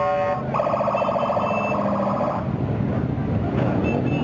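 Horn sounding from a passing parade motorcycle: one steady blast that ends about half a second in, then a warbling, siren-like horn for about two seconds. Underneath are the running engines of motorcycles riding slowly past.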